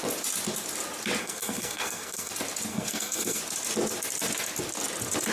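Kittens playing and wrestling on a tiled floor: irregular soft thumps, taps and scuffles, with a sharper knock near the end.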